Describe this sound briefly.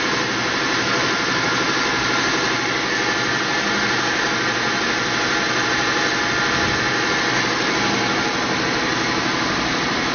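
Fadal VMC 3016 CNC vertical machining center running under power with its spindle turning.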